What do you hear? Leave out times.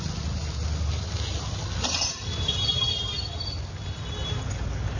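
Steel spoon clinking against a small iron frying pan.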